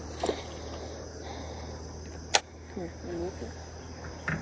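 Steady chirring of crickets and other insects over a still pond, with one sharp click about halfway through.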